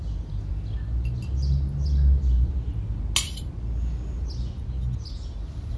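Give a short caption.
Metal serving spatula and fork clinking and scraping on a metal platter and china plates as pasta is dished out.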